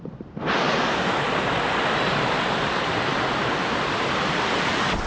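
Loud steady rushing of a rocky mountain stream's water tumbling over stones, starting suddenly about half a second in and dropping off near the end.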